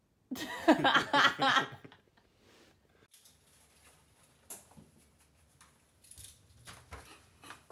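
A person's voice, loud for about a second and a half near the start, then faint clicks and rustling.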